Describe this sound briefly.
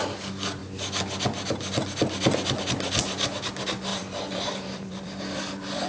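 A flush-trim blade scraping and slicing excess black polyamide knot filler off the face of a wooden board, in many short, quick strokes.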